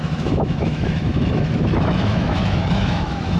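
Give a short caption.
Snowmobile engine running steadily.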